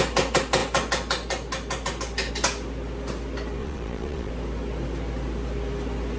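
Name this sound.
metal tapping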